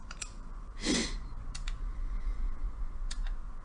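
Small plastic-and-metal button clicks on a Koopor Primus 300W box mod as its menu buttons are pressed, several clicks mostly in quick pairs. A short breath about a second in is the loudest sound.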